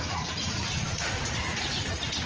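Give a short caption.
Footsteps on a concrete street, heard as many short ticks over a steady low rumble, with a few faint bird chirps.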